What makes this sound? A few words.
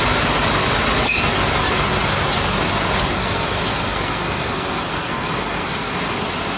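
engine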